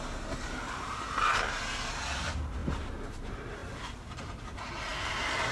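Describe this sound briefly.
Paper towel rubbing and wiping along the plastic rim of a sump basin, cleaning up fresh clear silicone caulk. It is faint.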